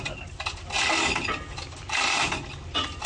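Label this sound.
hand tool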